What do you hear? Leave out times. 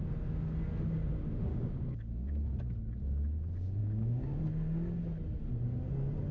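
Mini JCW GP2's turbocharged 1.6-litre four-cylinder engine, heard from inside the cabin under hard driving.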